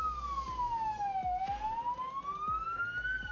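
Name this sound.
police siren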